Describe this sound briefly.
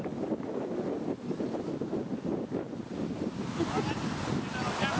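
Wind rushing on the microphone at a rugby match, with players calling and shouting on the field.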